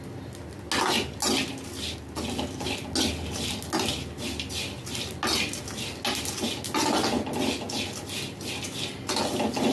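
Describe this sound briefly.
Spatula scraping and knocking against a kadhai in irregular strokes, stirring dried shrimp as they roast.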